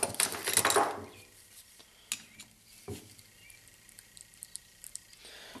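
Screwdriver prying at the seam of a Honda HRT216 lawnmower transmission case: a crackling, scraping rush about a second long at the start, then two sharp clicks a little under a second apart. It is the RTV sealant between the stuck case halves starting to give.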